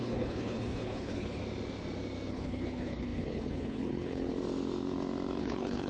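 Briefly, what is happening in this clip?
Sport motorcycle engines with aftermarket full exhaust running at highway speed, with heavy wind rush.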